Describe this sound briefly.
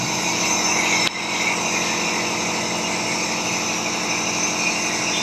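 A steady mechanical hum runs throughout.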